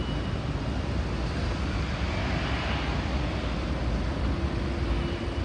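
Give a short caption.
Steady low rumble of outdoor background noise.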